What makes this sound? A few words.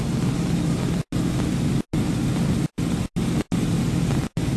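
truck engine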